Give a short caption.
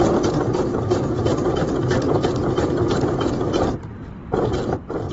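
Sewing machine stitching a seam across two pinned cotton bias strips, running steadily with a fast even clatter of stitches.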